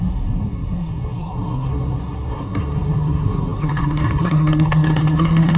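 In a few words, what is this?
motorboat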